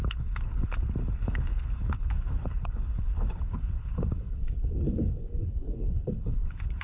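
Water rushing and sloshing around an underwater camera under a moving kayak: a heavy low rumble with many sharp clicks and knocks, and a gurgling patch a little past the middle.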